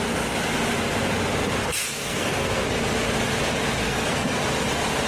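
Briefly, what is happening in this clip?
Diesel engine of a permanent-way track maintenance machine running steadily, under a constant hiss.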